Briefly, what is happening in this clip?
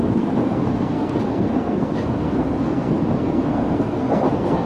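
Osaka Municipal Subway 20 series train running, heard from inside the car: a steady rumble of wheels on rail.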